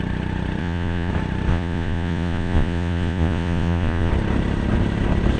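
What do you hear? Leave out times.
Go-kart engine running at speed around a track, its pitch rising and falling as the kart accelerates and slows through the corners, over a heavy low rumble.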